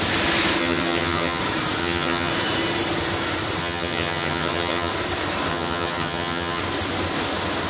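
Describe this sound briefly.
Gravity-feed paint spray gun hissing steadily as compressed air sprays paint, with a steady machine hum underneath.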